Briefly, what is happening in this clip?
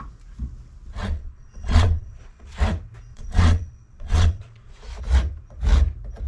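Hand rasp cutting into a wooden axe handle to shape the grip.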